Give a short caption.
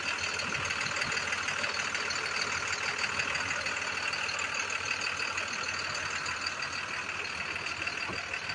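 Medium-duty diesel truck engine idling steadily.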